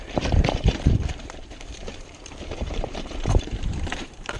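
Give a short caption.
Mountain bike clattering over a rough dirt trail.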